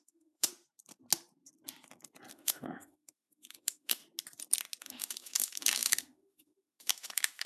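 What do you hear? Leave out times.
Printed plastic shrink-wrap being torn and peeled off a plastic surprise-egg capsule, crinkling in irregular bursts, with sharp plastic clicks as the capsule is handled and opened and the foil-wrapped toy packet inside rustles.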